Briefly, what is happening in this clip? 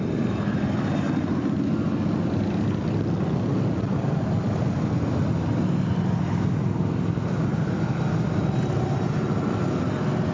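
Steady, continuous rumble of a long procession of cruiser and touring motorcycles riding past in a column, many engines blending into one drone.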